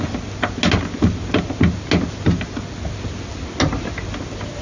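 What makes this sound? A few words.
washing machine dial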